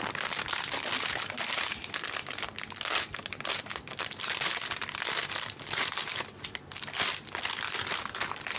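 Thin plastic packaging bag crinkling and crackling as it is handled and opened, with several sharp, louder crackles.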